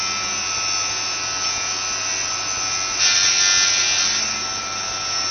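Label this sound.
tattoo machine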